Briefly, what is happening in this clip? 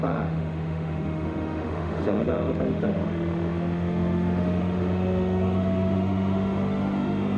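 Suzuki GSX-S150 single-cylinder engine heard from the saddle while riding.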